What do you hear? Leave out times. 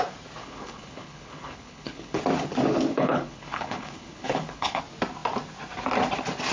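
Cardboard phone boxes and packaging being handled and moved on a desk: scattered taps, scrapes and rustles in a few short clusters.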